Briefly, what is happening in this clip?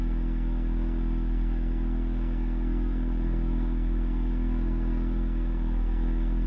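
A 2017 Ford Mustang's 2.3-litre EcoBoost turbo four-cylinder idling after a cold start, heard through a Ford Performance Borla axle-back exhaust as a steady drone.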